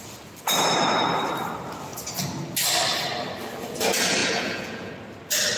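Four loud metallic bangs on the steel frame of a manual rotary screen printing press under assembly, spaced a second or two apart, each ringing out over about a second.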